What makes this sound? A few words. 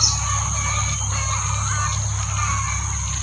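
bird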